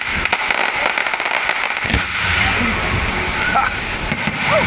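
Aerial fireworks bursting: a rapid run of sharp bangs and crackles in the first two seconds, one louder bang about two seconds in, then a lull and a few more bangs near the end.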